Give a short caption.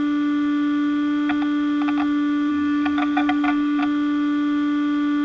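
Steady electrical hum at one low pitch, with fainter higher overtones, broken now and then by clusters of faint crackling clicks.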